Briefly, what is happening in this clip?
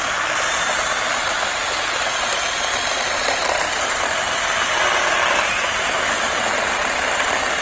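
BeiHong 6-inch 21 V cordless pruning chainsaw running steadily under load, its small electric motor and chain cutting slowly through a log, a saw short on power for this size of wood.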